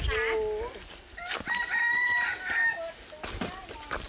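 A rooster crowing once, a single drawn-out call of a little over a second, starting about one and a half seconds in.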